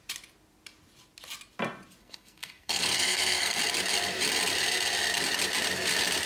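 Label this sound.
power tool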